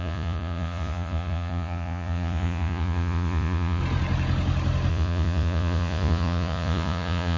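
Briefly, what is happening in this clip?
Ford 7.3 Powerstroke V8 turbo-diesel in a 1999 F-250 pickup running at low engine speed as the truck moves slowly, its note shifting a little up and down.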